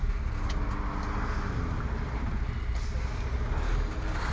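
Semi truck's diesel engine running with a steady low rumble, heard from inside the cab.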